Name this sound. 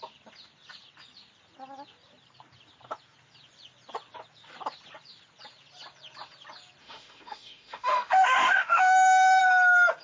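rooster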